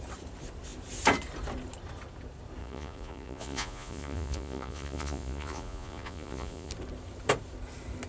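Steady low rumble of a passenger train car riding over the track, heard from inside the coach, with light ticks and rattles throughout. There is a sharp knock about a second in and another near the end.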